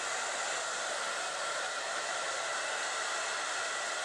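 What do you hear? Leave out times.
Handheld hair dryer blowing steadily while drying a dog's wet fur.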